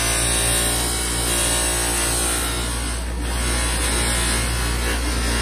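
Bench buffer motor running with a loose cloth buffing wheel, a stabilized-wood knife handle pressed against it and rubbing as it is polished with compound. The rubbing eases briefly about halfway through.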